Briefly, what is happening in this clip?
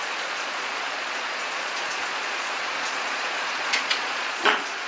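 Cleaver knocking on a wooden cutting board as bitter melon is sliced.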